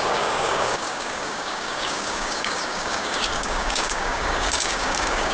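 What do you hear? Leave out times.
Footsteps brushing through tall grass and leaves.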